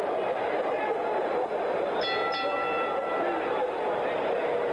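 Boxing arena crowd noise, a dense steady hubbub. About two and a half seconds in, a steady horn-like tone starts twice in quick succession and holds for about a second and a half.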